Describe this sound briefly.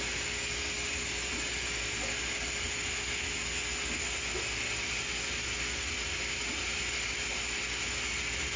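Steady hiss with a low hum and a faint steady tone underneath, unchanging throughout: background room tone and recording noise.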